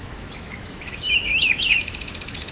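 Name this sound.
bird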